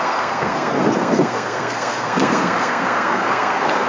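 Steady outdoor background noise with wind on the microphone, and a brief click about two and a half seconds in.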